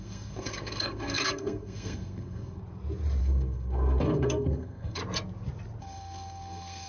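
Metal clanks and rattles of a dump trailer's tailgate latch rod being pulled and the gate swinging open, with a loud knock about four seconds in. Near the end the low hum gives way to a steady whine as the bed tips up and the load of wood chips starts to slide out.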